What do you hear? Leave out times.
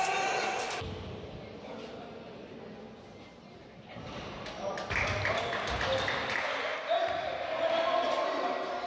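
Basketball game sounds in a large gym: a basketball bouncing on the court amid shouting voices from players and spectators, all echoing in the hall.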